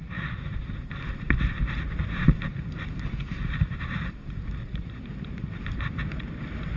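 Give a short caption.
Skis hissing and swishing through deep powder snow in an irregular rhythm of turns.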